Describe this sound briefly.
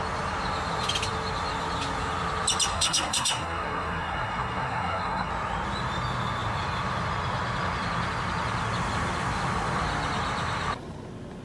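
Small birds chirping in short scattered bursts over a steady background rush.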